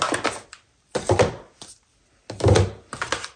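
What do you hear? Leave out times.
Eyeshadow palettes being set down and knocked against one another in a drawer organizer.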